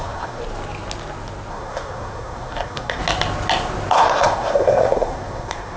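A few light clicks, then a thin plastic zipper bag crinkling for about a second as it is handled and lifted, over a faint steady hum.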